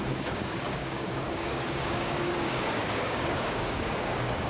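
Steady rush of sea water churning along the hull and in the wake of a boat under way, with the boat's engine humming underneath. A higher steady hum stops a little past halfway.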